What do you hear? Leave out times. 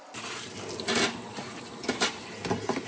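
A run of short, cut-together clips of everyday household sounds, with water filling or running and scattered sharp clicks and knocks.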